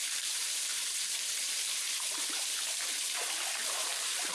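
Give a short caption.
Small waterfall trickling and splashing into a shallow rock pool: a steady, even hiss of falling water.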